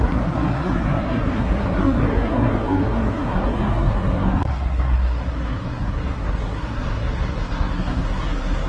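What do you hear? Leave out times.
City street traffic: cars and other vehicles passing along a busy boulevard in a steady rumble, with a brief high chirp late on.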